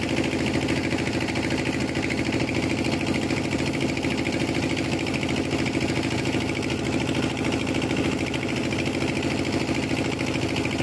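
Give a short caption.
A small wooden fishing boat's engine running at a steady pitch, unchanging throughout.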